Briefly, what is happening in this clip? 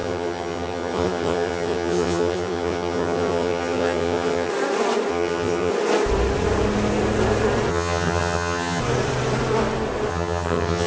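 Bees buzzing.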